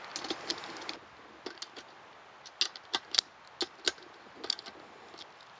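Small metal parts clicking and tapping as nuts and washers are handled and fitted onto the studs of a diesel heater's metal mounting plate: a soft scraping in the first second, then sparse, irregular light clicks.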